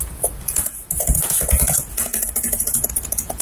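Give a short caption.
Typing on a computer keyboard.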